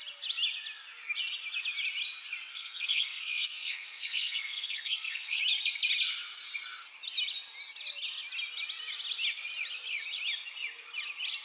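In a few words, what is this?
birds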